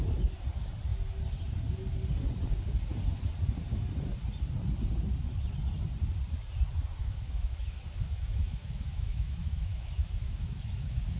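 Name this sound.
bow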